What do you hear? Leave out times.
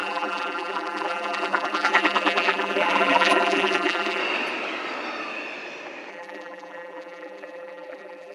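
Amtrak passenger train with bi-level Superliner cars passing at speed.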